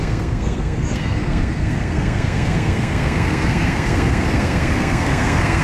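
Wind buffeting the microphone outdoors, a steady rushing noise with an uneven low rumble. Two faint short bird chirps about half a second in.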